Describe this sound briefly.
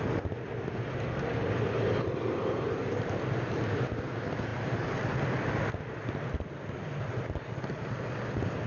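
O scale model train running on its track, heard from a camera riding on the front.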